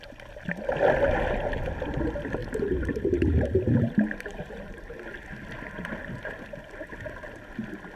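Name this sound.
bubbles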